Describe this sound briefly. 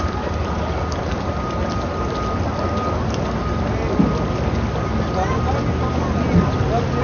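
An engine idling with a steady low rumble and a faint steady whine above it, under faint distant voices and a couple of small knocks.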